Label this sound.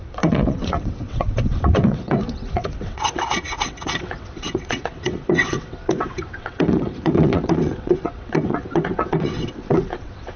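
fish scaling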